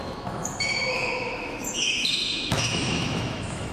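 Basketball shoes squeaking on a hardwood gym floor in two long high squeals as the player drives to the basket, then one sharp thump about two-thirds of the way in.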